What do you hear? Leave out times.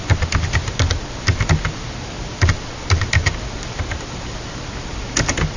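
Typing on a computer keyboard: irregular runs of key clicks, word by word.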